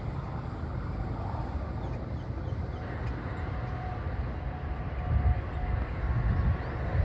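Wind buffeting the microphone: a steady low rumble that gusts louder over the second half.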